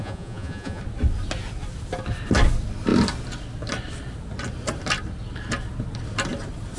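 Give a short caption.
A drop-in sink being set into its countertop cutout and nudged into place by hand: scattered light taps and clicks.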